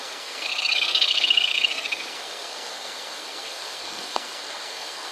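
Little grebe giving its rapid, high-pitched trill for about a second and a half, over a steady outdoor hiss.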